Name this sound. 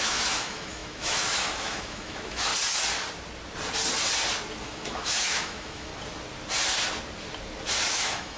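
accordion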